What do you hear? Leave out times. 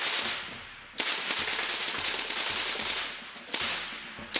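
SMG 22 belt-fed .22 pellet gun firing full auto at lit glass light bulbs, breaking them.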